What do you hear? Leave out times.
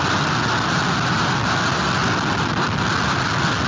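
Steady, unbroken roar of storm wind and heavy surf during Hurricane Florence, holding at one level throughout.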